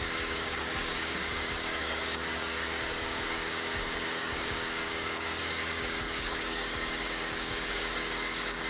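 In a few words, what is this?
gear motor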